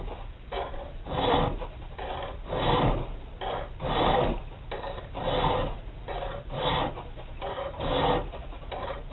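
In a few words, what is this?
hand file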